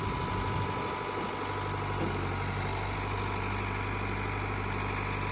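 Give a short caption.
Farm tractor engine running steadily while its front-end loader lowers and raises the bucket on hydraulics. The engine note changes a few times as the loader is worked.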